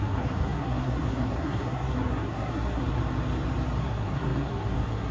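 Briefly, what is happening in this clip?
Mobile crane's diesel engine running steadily under load while it holds a manufactured-home section aloft, heard as an even low rumble.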